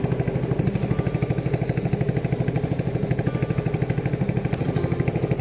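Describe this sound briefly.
Small boat engine running steadily at a constant speed, with a rapid, even pulsing beat.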